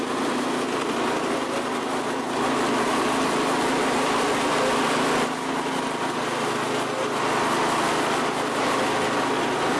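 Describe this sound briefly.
Gravely 432 tractor's engine running steadily under load as it drives a rotary power brush sweeping snow off a path.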